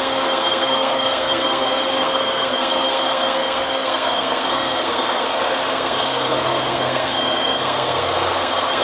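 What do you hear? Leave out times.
CNC router running a machining pass: a steady high whine and rushing noise from the spindle cutting the workpiece, with a lower hum that comes and goes as the axes move.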